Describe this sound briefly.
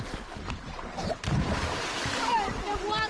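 Children swimming and splashing in a river, water churning in bursts.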